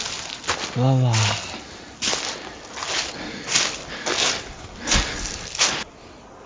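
Footsteps crunching over frozen leaf litter and dry twigs, about one step every second or less, stopping about six seconds in. A man gives a short "oh" about a second in.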